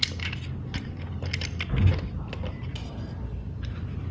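Plastic toy train cars and track being handled by hand: scattered clicks and taps of plastic on plastic as the cars are set back onto the rails.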